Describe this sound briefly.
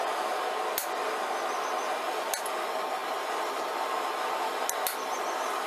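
Hammer striking a chisel to cut lines across the hot steel of a forged scorpion's body on an anvil.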